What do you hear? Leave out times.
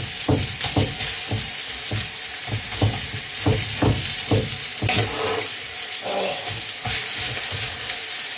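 Food frying in oil in a frying pan on a gas hob, with a steady sizzle.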